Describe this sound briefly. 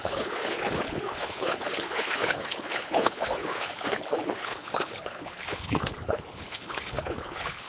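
Footsteps wading through shallow creek water: an irregular run of splashes and sloshes, one after another.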